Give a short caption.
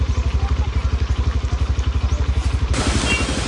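A small engine idling with a rapid, even putter.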